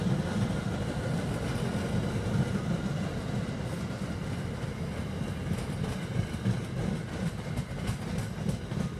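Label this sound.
train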